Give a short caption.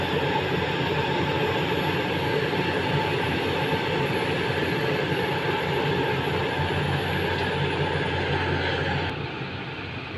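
SANY hydraulic excavator's diesel engine and hydraulics working hard while the bucket digs and lifts a load of earth, heard from inside the cab, with a faint high whine over the steady noise.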